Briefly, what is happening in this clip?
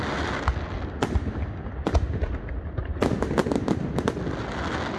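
Aerial fireworks display.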